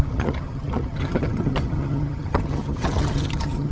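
Wind rumbling on the camera microphone, with a plastic bag crinkling close by and scattered sharp clicks as it is carried up the rock. A denser burst of crackling comes about three seconds in.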